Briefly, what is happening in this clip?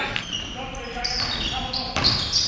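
Basketball bouncing on a hardwood gym floor during a live game, with repeated short knocks and high short squeals of sneakers on the court.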